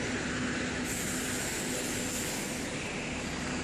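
Double-decker bus engine running with a steady low drone amid street traffic; a high hiss joins about a second in and dies away before three seconds.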